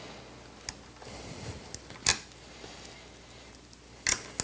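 A few light metallic clicks and taps from a RAM mount U-bolt being fitted around a motorcycle handlebar by hand, against near silence. There are four clicks in all, spaced out, the last two close together near the end.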